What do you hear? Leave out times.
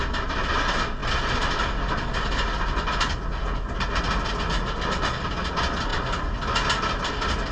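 A Bolliger & Mabillard dive coaster train being hauled up its chain lift hill. There is a steady low running hum from the lift chain and a fast, continuous clatter of clicks from the anti-rollback ratchet.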